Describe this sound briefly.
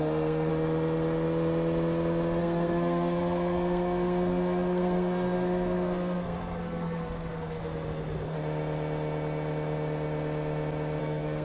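Honda CBR motorcycle engine under way, its pitch climbing slowly as it pulls, with short breaks for gear changes.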